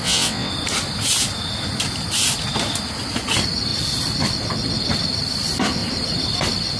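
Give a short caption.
Insects trilling steadily at a high pitch, over scattered knocks and clatters of household things being moved about.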